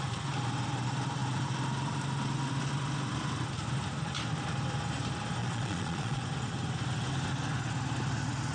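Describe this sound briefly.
Motorcycle engine of a tricycle running steadily, heard from its sidecar.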